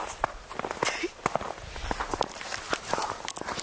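Footsteps walking on a snow-covered path: an uneven run of short, crisp steps.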